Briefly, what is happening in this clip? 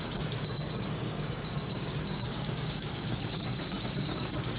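Galvo laser cutting machine running: a steady high-pitched whine over a continuous hum and hiss of fans and air.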